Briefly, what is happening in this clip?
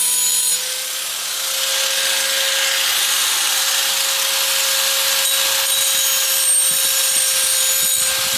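Electric angle grinder running with a steady high whine, its wheel grinding the edge of a metal garden tool to sharpen it. The hissing grind rises and falls as the work goes on.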